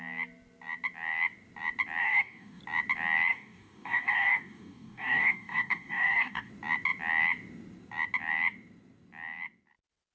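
A frog calling over and over, roughly once a second, each call a quick two-part croak.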